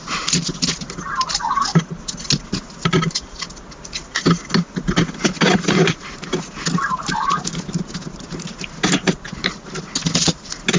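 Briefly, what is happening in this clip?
Irregular clicks, taps and small rattles of hands handling cable parts and the aluminium frame of a laser engraver while threading a new cable through it.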